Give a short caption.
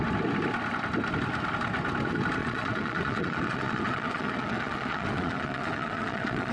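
Single-cylinder diesel engines of two-wheel walking tractors chugging steadily under load as they work through deep paddy mud, with a fast, even knock.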